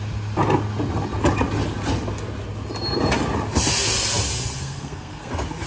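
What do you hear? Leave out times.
McNeilus rear-loader garbage truck's diesel engine idling.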